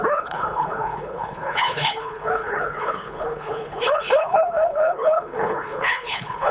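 A dog barking and yelping in short, high calls, about four of them roughly two seconds apart, with people's voices beneath.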